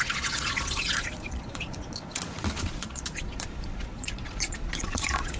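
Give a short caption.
A thin stream of water poured into a resin reptile water bowl, with trickling, splashes and drips, and scattered sharp knocks from handling the bowl and container.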